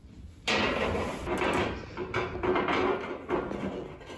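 Knocks and clatter of metal handles and brackets being handled against a black metal griddle lid: one sharp knock about half a second in, the loudest, then several lighter knocks.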